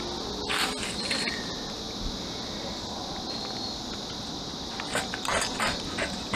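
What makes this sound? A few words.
insects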